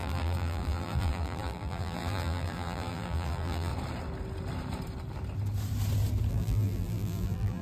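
Wire shopping cart rolling and rattling over rough asphalt, with a vehicle engine running low underneath that swells for a moment late on.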